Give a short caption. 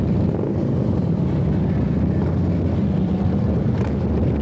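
A column of large cruiser and touring motorcycles riding past slowly one after another, their engines running at low revs. The sound holds steady, with slight swells as bikes pass close.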